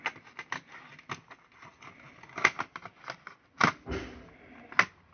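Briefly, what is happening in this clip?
Plastic clicks and snaps of a Sony Walkman FX-321 cassette player being handled: its cassette door opened and snapped shut on a tape and its top buttons pressed. A run of small clicks.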